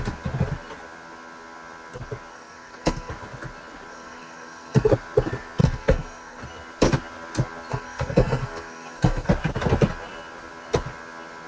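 Computer keyboard being typed on: irregular clicks of keystrokes, singly and in short quick runs, with pauses between, over a faint steady hum.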